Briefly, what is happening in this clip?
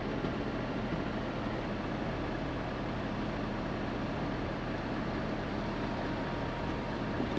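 Steady diesel engine drone around a truck with a refrigerated trailer.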